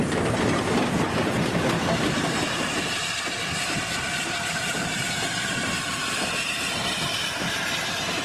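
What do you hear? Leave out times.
A GWR Castle class and an LNER A4 steam locomotive, coupled together, running slowly past with rail-joint clatter and hiss of steam.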